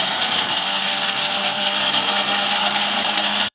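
Electric blender running steadily, blending grapes and country sugar into juice, with a steady whine over the motor noise; it cuts off suddenly about three and a half seconds in.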